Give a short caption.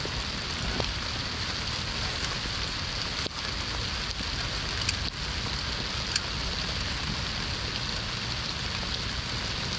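Steady hiss of rain falling on the boat and the lake surface, with a few sharp ticks of single drops.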